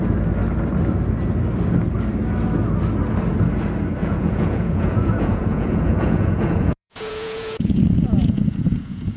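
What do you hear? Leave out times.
Steady road and engine noise heard from inside a car.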